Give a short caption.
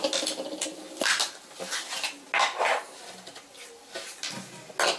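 Fingertips pressing and poking clear slime on a tabletop, making irregular sticky clicks and small pops, a few of them sharper and louder than the rest.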